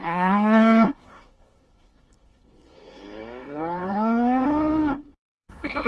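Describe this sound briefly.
Two long cow moos, each rising in pitch.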